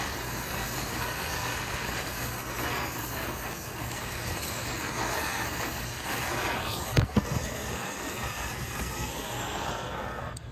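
Brazing torch flame running steadily as it heats a filter drier's sweated copper joint to unsweat it. A couple of sharp knocks come about six and a half seconds in, and the torch noise drops away near the end.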